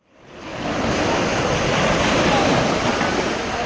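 Small waves washing onto a beach, a steady surf hiss that fades in over the first second, with wind on the microphone.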